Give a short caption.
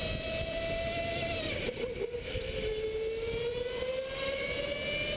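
Electric go-kart's motor whining over a steady rush of tyre and wind noise.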